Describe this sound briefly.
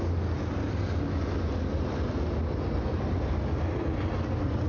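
Several dirt late model race cars' GM 602 crate V8 engines running together as the field laps the track, a steady loud rumble with no single rev standing out.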